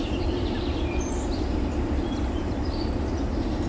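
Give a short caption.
Low, steady rumble of distant diesel locomotives on an approaching freight train, growing gradually louder, with songbirds chirping and two short trills over it.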